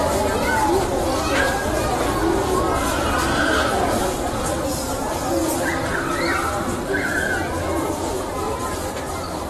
Court-St.-Étienne, Belgique - Collège Saint-Etienne schoolyard
Recording of the Collège Saint-Etienne schoolyard on a sunny morning. Initially there's near nothing, just some brief and tenuous rumors. Then, the ringtone is vibrating, the first child arrives in the courtyard. A diffuse sound is gradually increasing, a long time until the last voice.